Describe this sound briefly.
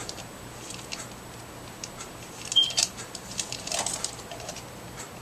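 Parrotlet moving about a wire cage: faint, scattered clicks and short scratchy rustles of claws and beak on the bars and toys, in two busier spells.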